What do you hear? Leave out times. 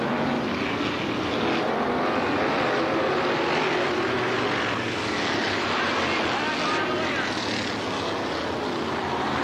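Several dirt-track modified race cars racing around the oval, their engines a loud, continuous blended drone whose pitch wavers as the cars go through the turns and down the straights.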